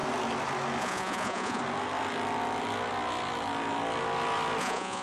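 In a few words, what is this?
race car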